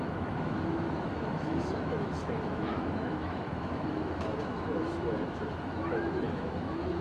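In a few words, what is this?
siren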